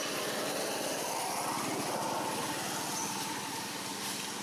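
A passing motor vehicle: engine and road noise swelling over the first couple of seconds, then slowly fading.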